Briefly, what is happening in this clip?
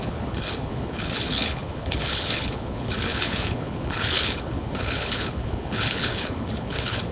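Heljestrand MK No. 4 straight razor scraping through lathered stubble on the first pass.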